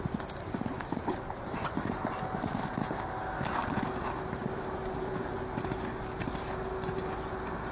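Hoofbeats of a cantering show-jumping horse on sand footing, with a cluster of heavier thuds about two to three seconds in as it takes off and lands over a fence, then lighter strides as it canters on.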